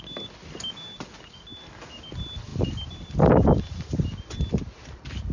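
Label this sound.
car door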